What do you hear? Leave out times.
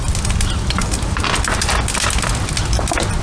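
Irregular light crackling and clicking as a plastic bottle of vegetable oil is squeezed and handled.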